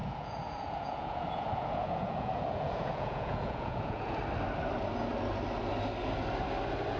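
Moving bus: a steady rumble of engine and road noise with no clear changes.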